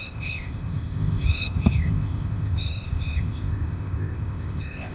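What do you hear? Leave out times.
Birds chirping and calling.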